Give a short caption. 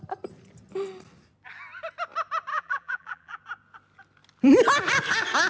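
A woman laughing in two runs of short, rapid bursts.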